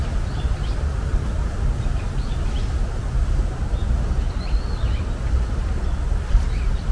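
Outdoor park ambience: faint, scattered bird chirps over a steady low rumble, with one sharp click near the end.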